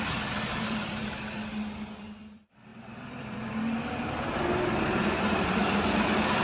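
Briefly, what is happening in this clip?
New Holland tractor's common-rail diesel engine running, mostly a steady idle.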